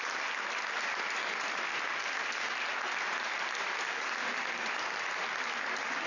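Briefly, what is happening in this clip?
Audience applauding steadily: dense hand-clapping that holds an even level throughout.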